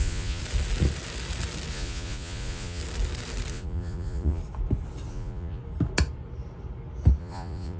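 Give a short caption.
Dosa batter sizzling as it is ladled onto a hot iron tawa.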